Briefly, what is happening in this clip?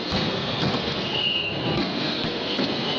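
A fireworks display.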